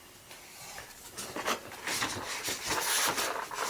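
Cardboard box and packaging inserts being handled, with a couple of light knocks at the start and then dense rustling and scraping of cardboard from about one and a half seconds in.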